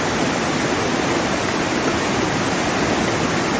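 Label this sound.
waterfall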